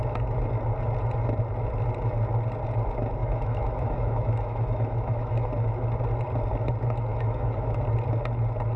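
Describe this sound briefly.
Steady rumble of wind and road vibration picked up by a handlebar-mounted GoPro on a moving bicycle, with small clicks and rattles throughout.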